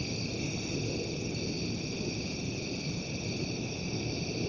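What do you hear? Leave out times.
Steady outdoor night ambience: a continuous high-pitched insect chorus, slightly pulsing, over a low steady rumble.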